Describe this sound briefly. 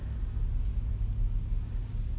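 Steady low rumble heard inside the cab of a parked Kenworth K200 cab-over truck.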